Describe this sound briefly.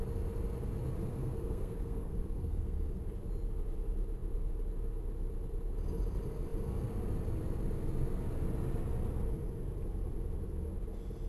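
Caterpillar C13 ACERT inline-six diesel of a 2009 NABI 416.15 transit bus running under way, heard from the rear seats as a steady low rumble.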